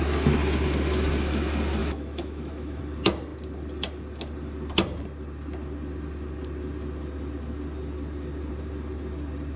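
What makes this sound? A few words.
motor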